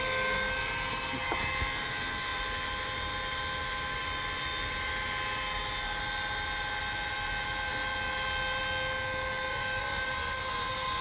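Electric linear actuators in a DIY standing desk's legs running steadily as they lower the desktop: an even motor whine with several held tones.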